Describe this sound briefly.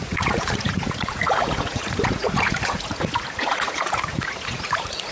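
Kayak being paddled through calm water.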